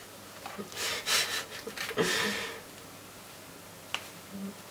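Small paper packet being handled, torn open and emptied over a plastic mixing bowl: two scratchy paper rustles about a second and two seconds in, then a single faint click near the end.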